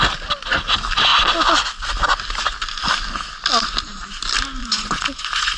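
Dry reeds and brush crackling and crunching in scattered clicks as someone pushes through them at a pond's edge. About three and a half seconds in comes a short falling voice sound, and a brief murmur follows about a second later.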